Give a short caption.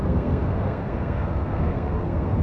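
Four jet engines of a Boeing 747-400 running at full takeoff power during the takeoff roll, a steady heavy noise with the most weight low down.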